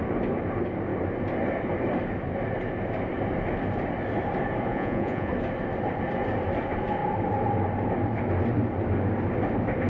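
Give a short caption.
Running noise of a JR East E231-500 series commuter train at speed, heard from inside the carriage: a steady rumble of wheels on rail with some clicking over rail joints.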